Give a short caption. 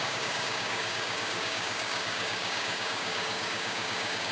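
Ford Model T four-cylinder side-valve engine idling steadily.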